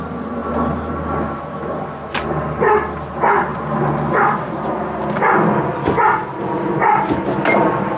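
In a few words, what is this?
dog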